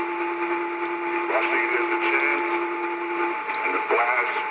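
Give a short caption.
Two-way radio channel hissing with static, with faint garbled voices coming through.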